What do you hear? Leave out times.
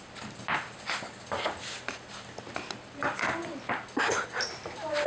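A Norwich terrier puppy nosing and pawing at a Nina Ottosson Dog Fighter wooden puzzle board: irregular knocks and clicks of the wooden pegs and sliders as it searches for treats.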